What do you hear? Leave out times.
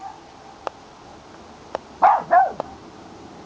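Cavalier King Charles spaniel barking in high, short barks.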